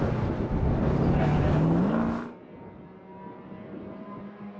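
Race car engine running loud as the car passes close by on the track, its pitch rising just before two seconds in. About halfway through it cuts off suddenly, and the fainter, steady engine note of a car lapping in the distance takes over.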